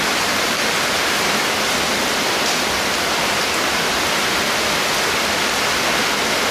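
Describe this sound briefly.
Torrential typhoon rain falling hard and steadily, an unbroken hiss with no letup.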